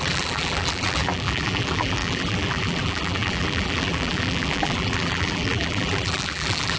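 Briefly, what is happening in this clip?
Kimchi fried rice sizzling on a round griddle, a steady frying hiss.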